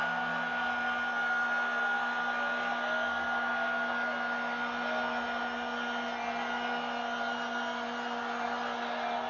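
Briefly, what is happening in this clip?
One voice over the loudspeakers holds a single long chanted note at a steady pitch, over a haze of crowd sound.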